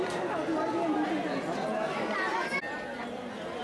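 Crowd chatter: many people talking at once, with a short dip almost three seconds in.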